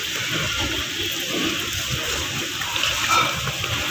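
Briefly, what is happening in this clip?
Heavy rain falling steadily, an even, continuous hiss of water.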